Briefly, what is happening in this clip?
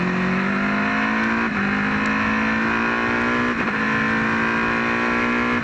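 Onboard sound of an open-cockpit prototype race car's engine at racing speed.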